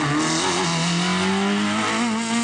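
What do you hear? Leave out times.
Renault Clio 2 rally car's engine at full effort on a stage, revs rising and dropping through gear changes.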